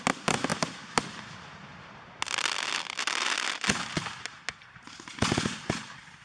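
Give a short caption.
Aerial firework shells bursting overhead: many sharp bangs at irregular intervals, most trailed by a longer fading rumble.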